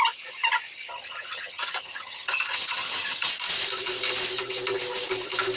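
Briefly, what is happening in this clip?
Wooden spatula stirring and scraping thick poppy-seed paste and pointed gourds around a stainless steel pot, in several short bursts of scraping with light knocks against the pot's side.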